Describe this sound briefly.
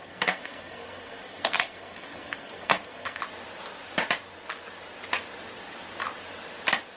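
Lipstick and lip gloss tubes clicking and tapping as they are set one by one into a makeup organizer.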